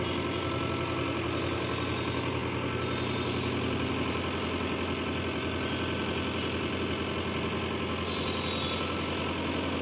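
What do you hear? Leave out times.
Powertrac tractor's diesel engine running steadily under hydraulic load while the tipping trolley's body is raised.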